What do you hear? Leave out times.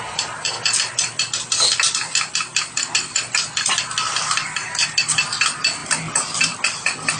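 Metal spoon clicking and scraping rapidly against a stainless steel bowl as a child eats.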